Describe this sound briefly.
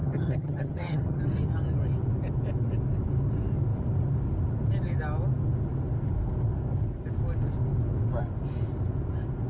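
Steady road and engine rumble inside the cabin of a moving car, with voices talking now and then.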